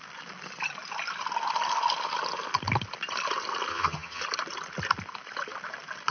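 Water pouring from a plastic bottle into a small metal cup, a steady trickle with a few soft knocks in the second half.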